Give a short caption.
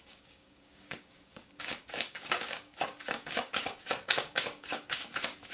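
A deck of tarot cards being shuffled by hand.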